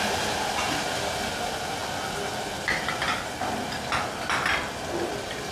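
Hot oil with spices sizzling in a steel pot, the hiss slowly fading, with a few sharp clinks of kitchenware from about two and a half seconds in.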